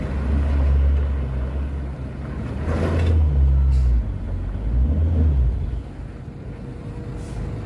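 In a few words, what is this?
truck engine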